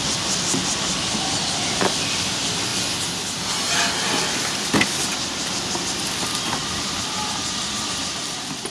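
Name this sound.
truck engine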